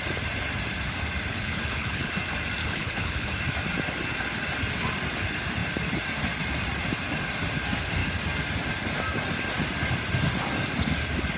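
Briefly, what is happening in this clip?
Freight train of covered hopper wagons rolling past: a steady rumble of steel wheels on rail with quick irregular clatter. A steady whine sits above it throughout.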